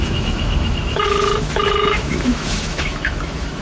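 Ringback tone of an outgoing mobile phone call, heard through the phone's speaker: a double ring of two short beeps about a second in, while the call rings at the other end unanswered.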